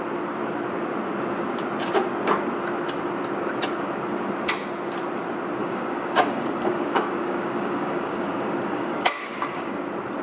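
Hand work on metal bolts and fittings with tools: scattered sharp clicks and clinks, about a dozen at uneven intervals, the sharpest a little over nine seconds in, over a steady low hum.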